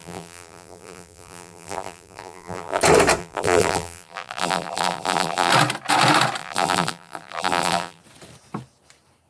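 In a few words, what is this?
sewing machine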